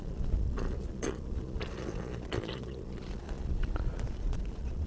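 Wet squelches and squirts from a rubber-bulb stomach pump being squeezed to flush water into a bass's stomach, a handful of short squishes over a low wind rumble on the microphone.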